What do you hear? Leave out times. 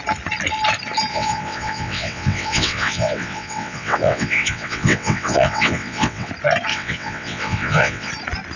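A herd of goats and sheep moving about, with bells clinking and a few short bleats.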